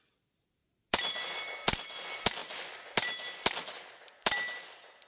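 Six 9mm pistol shots in a quick string from an HK P30L fitted with an HK Parts muzzle brake. They start about half a second in and are fired roughly every half second to second, each followed by a short ringing echo.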